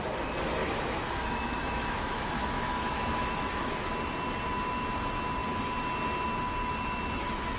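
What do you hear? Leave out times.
Tobu 9050 series electric train with Toyo GTO-VVVF drive running at a steady speed: a continuous rumble of wheels on rail with a steady high tone over it.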